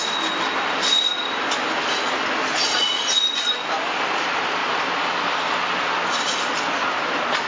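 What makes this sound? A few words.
diesel locomotive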